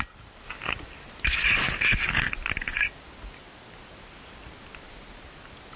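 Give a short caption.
A sharp wooden knock.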